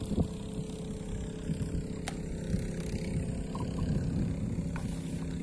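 Small boat engine running steadily at an even speed.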